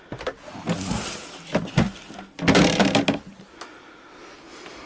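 Irregular knocks, clicks and scraping rustles of someone moving about and handling things among debris in a derelict wooden house. The loudest, longest scrape comes about two and a half seconds in.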